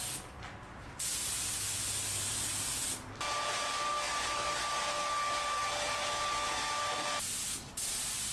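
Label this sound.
spray gun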